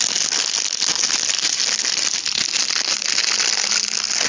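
Phone microphone rubbing and scraping against hair and clothing: a loud, continuous crackling scratch that cuts off suddenly at the end.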